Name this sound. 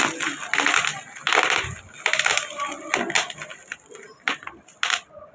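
bubble wrap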